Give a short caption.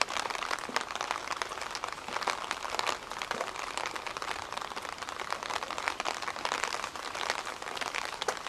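Steady rain pattering.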